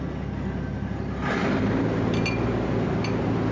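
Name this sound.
machinery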